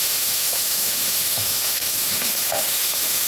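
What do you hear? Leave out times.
Onions and garlic sizzling in hot oil in a pot: a steady frying hiss, with scattered clicks and scrapes of a slotted metal spatula stirring against the pot.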